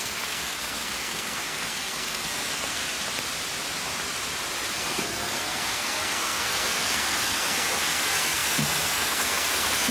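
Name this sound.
river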